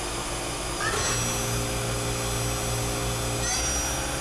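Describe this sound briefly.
Mori Seiki SV-500/40 vertical machining center running a program.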